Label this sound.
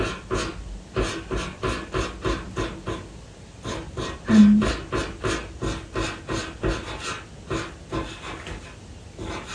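pencil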